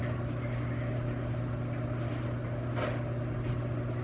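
Steady low machine hum, like a kitchen appliance or fan running, with a light click about three seconds in.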